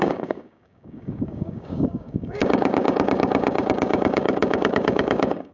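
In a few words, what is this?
machine gun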